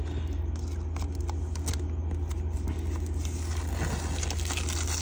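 Plastic card sleeve and rigid plastic top loader crinkling and rustling as a photo card is worked in and out of the top loader to straighten it; the crinkle grows brighter over the last second or so.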